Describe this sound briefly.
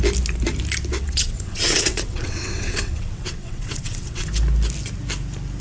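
A person chewing food close to the microphone, with sharp crunches scattered irregularly through. A steady low hum runs underneath.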